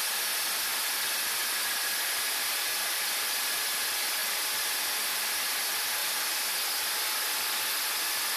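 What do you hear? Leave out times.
Engine of a biomass-gasifier generator set running steadily: a loud, even noise with no changes in speed.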